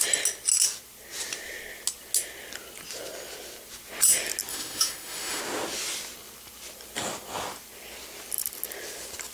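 Bent metal nails of a nail puzzle clicking and clinking against each other as they are worked by hand, in scattered light clicks, with one sharper click about halfway through and soft handling rustle close to the microphone.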